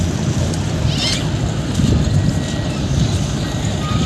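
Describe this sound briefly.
Low, uneven rumble of wind buffeting the microphone outdoors.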